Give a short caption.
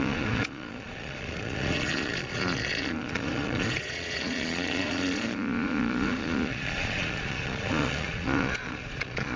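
Dirt bike engine heard from on board, revving up and falling back over and over as the rider accelerates and shifts, over heavy wind and track noise. Other dirt bikes are running just ahead.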